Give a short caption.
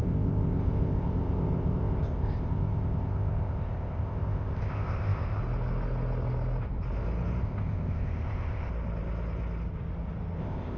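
Diesel engine of a MAN 4x4 truck running steadily as the truck drives. The engine note shifts in pitch a few times over a constant road noise.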